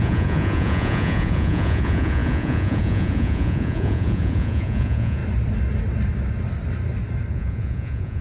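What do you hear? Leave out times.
Last cars of a CSX freight train rolling over a grade crossing, a low rumble with wheel clatter.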